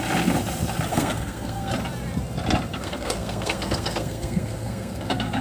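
JCB 3DX backhoe loader's diesel engine running steadily while it tips a bucket of wet soil into a tractor trolley and swings its backhoe arm back to the pile, with irregular clanks and rattles from the bucket and arm linkage.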